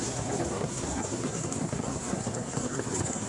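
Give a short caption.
Wind rushing over the microphone while riding along a road, a loud, steady rush with no breaks.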